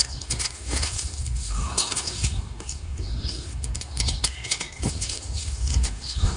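A knife working into the fibrous crown of a green banana bunch to free a hand from the stalk, giving a run of small irregular clicks and crackles.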